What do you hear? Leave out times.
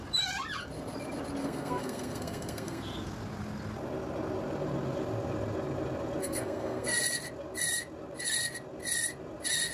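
A lathe turns a spoked motorcycle wheel with a steady running hum while a cutting tool bores out the hub's brake drum.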